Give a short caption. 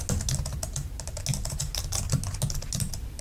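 Typing on a computer keyboard: faint, quick, irregular keystrokes.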